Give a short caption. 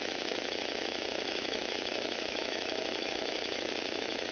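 Small Tomy Aero Spider toy motor driving a Lego Technic four-wheel-drive gear train, running steadily with a fast, even gear rattle.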